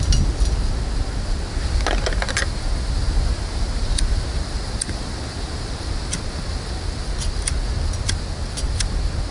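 Wind rumbling on the microphone, with scattered sharp clicks, a few close together about two and a half seconds in and then single ones about once a second, as a lighter is struck to light a wood stove.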